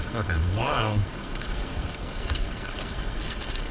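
A man's wordless voice rising and falling for about a second, then scattered sharp splashes and clicks as a hooked speckled trout thrashes at the surface beside a plastic kayak.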